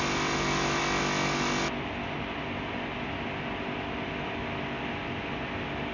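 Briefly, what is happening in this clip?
Steady hum of refrigeration and ventilation machinery, with the fan and compressor of a Danfoss Optyma condensing unit running and giving off several steady tones.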